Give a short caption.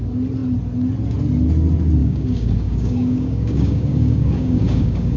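Inside an Alexander Dennis Enviro 400 double-decker bus on the move: a steady low engine and road rumble.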